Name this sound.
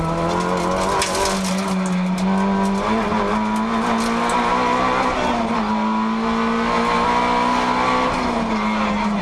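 rally car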